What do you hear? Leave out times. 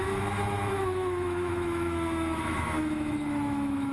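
Racing motorcycle engine heard from the bike it is mounted on, running hard at high revs through a lap. Its pitch sweeps up and down with throttle and gear changes, with a few quick sharp drops and recoveries, over a steady rush of noise.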